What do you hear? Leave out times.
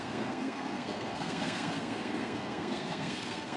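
Trailer-on-flatcar freight train rolling past close by: a steady rumble of steel wheels on rail.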